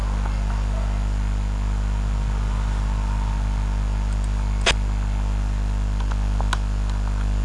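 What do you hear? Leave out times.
Steady low electrical hum.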